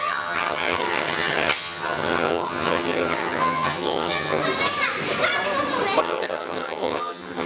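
Children playing and people talking all at once in a large store, an indistinct mix of kids' and young men's voices, with one sharp click about a second in.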